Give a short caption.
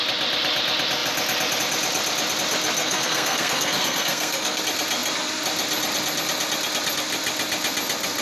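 Everdigm EH24 hydraulic rock breaker hammering in a rapid, even rhythm over the steady drone of the carrier machine's engine.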